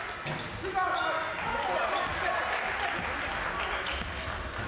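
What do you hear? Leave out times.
Live sound of a basketball game: the ball bouncing on a wooden court amid indistinct voices of players and spectators.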